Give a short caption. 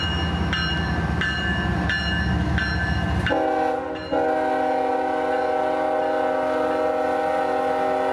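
Norfolk Southern GE ES44DC diesel locomotives passing close by, engines running with a deep steady drone.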